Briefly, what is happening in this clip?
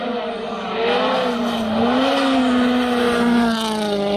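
M-Sport Ford Fiesta WRC rally car driven flat out on a snow-covered road, approaching from a distance.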